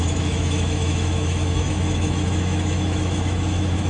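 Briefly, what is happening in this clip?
Older Mercedes-Benz truck's diesel engine running at a steady pitch, heard from inside the cab while driving.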